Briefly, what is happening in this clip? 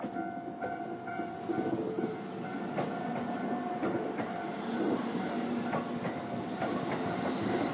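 Japanese level-crossing warning bell ringing steadily while Keisei Line commuter trains run over the crossing, their wheels clattering over the rail joints.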